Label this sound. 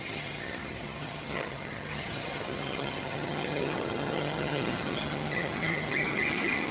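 motor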